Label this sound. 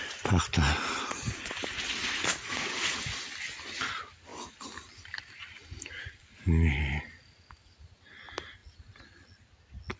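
outdoor ambience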